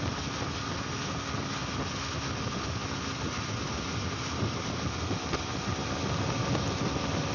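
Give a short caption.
Modenas NS200's single-cylinder engine running hard at highway speed, its note slowly climbing as the bike gains speed, under heavy wind rush on the microphone.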